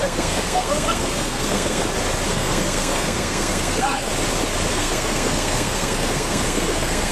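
Muddy floodwater rushing across a road in a torrent, a loud, steady rush of water.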